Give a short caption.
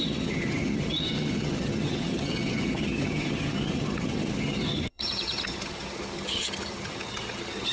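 A backpacking gas canister stove burning steadily under a metal mug, with birds chirping.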